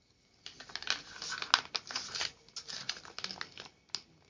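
Plastic mayonnaise pouch crinkling and crackling as it is handled, starting about a second in as a dense run of sharp crackles.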